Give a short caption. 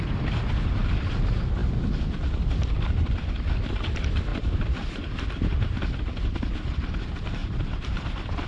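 Wooden German Luge 115 toboggan sliding down a snow run: a continuous rumbling scrape of its runners over the packed snow, with wind buffeting the microphone.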